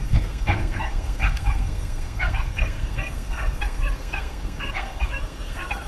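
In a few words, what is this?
dog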